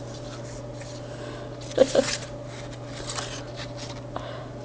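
Paint-covered index cards being handled and shifted on a tabletop, making faint paper rustles and taps over a steady low electrical hum. A brief murmur about two seconds in.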